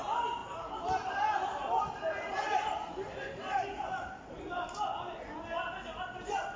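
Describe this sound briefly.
Voices calling and chattering around a football pitch.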